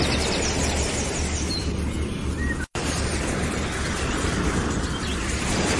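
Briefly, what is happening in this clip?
Nature ambience.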